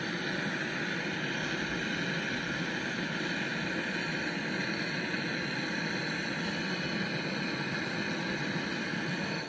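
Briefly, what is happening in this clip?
Steady hissing rush of a handheld canister gas torch's flame, brazing a copper refrigerant pipe joint on a refrigerator compressor until it glows red.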